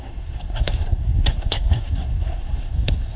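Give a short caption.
Scattered light clicks and knocks from a folding seat stick as it is sat on, with tools being handled, over a steady low wind rumble on the microphone.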